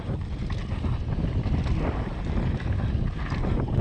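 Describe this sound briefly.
Downhill mountain bike ridden fast over rough trail: a steady rumble of wind buffeting the microphone and tyres on the ground, with frequent knocks and rattles from the bike.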